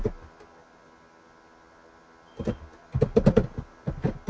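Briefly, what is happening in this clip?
Computer keyboard typing.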